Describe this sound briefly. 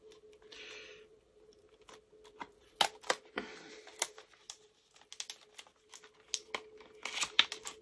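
Cardboard product box and its packaging being handled: scattered light clicks and taps of the box and inner tray, with spells of crinkling as the plastic-wrapped contents are pulled out.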